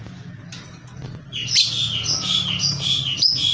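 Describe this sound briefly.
Lovebird calling.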